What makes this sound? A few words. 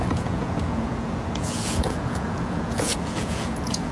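tapping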